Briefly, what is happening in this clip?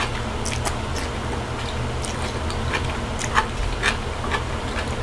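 Close-up eating sounds of zucchini noodles: chewing and mouth clicks, with crinkling of the paper and aluminium-foil wrap and taps of a plastic fork, as scattered sharp clicks over a steady low hum.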